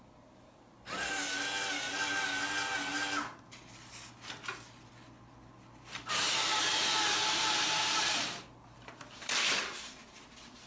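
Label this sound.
paper towel dispenser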